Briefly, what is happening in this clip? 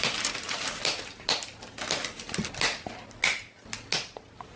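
Plastic Gunpla kit parts being handled and cut from their runners with side-cutter nippers: a string of about a dozen sharp plastic clicks and snips, with rustling of the plastic runners in between.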